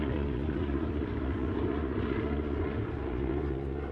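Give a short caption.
Formation of piston-engined vintage warbirds, a Hawker Hurricane with its Rolls-Royce Merlin V12, a North American T-6 and a twin-radial Beech AT-11 Kansan, droning past overhead.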